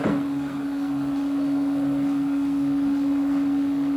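Prusa i3 MK3S 3D printers, an original and a clone, running with a steady hum and one clear low tone. A brief sharp sound with a quick falling sweep comes right at the start.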